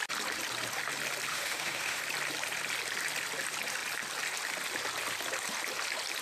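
Shallow stream running steadily over rocks, a continuous trickling and rushing of water.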